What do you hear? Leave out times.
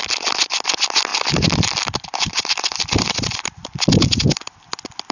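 Hands scraping and scooping granular old snow into a plastic bottle: a run of gritty crunching and scraping.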